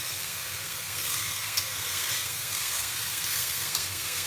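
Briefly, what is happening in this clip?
Shredded potatoes sizzling in oil in a hot wok as they are stir-fried.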